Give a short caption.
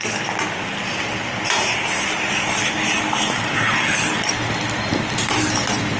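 Sugar syrup boiling in a stainless steel saucepan with a steady hiss, while a steel ladle stirs it and now and then clinks sharply against the pan; the syrup is being cooked to one-string consistency.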